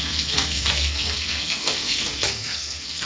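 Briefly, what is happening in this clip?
Kitchen knife cutting through an onion held in the hand, a few sharp cuts over a steady hiss.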